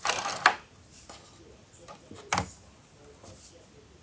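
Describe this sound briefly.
Plastic LEGO pieces of the Galaxy Explorer set clicking and knocking together as the small wheeled rover is handled and set into the ship's bay.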